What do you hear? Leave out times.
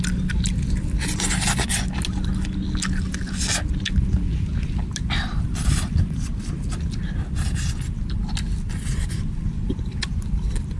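A person biting and chewing grilled frog, with many short crisp crackles as the meat and small bones are torn apart by hand, over a steady low rumble.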